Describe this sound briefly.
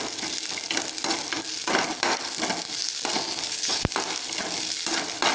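Garlic cloves, shallots and ginger sizzling in a little oil in a kadai while a spatula stirs and scrapes them around the pan, with irregular scraping strokes over a steady hiss.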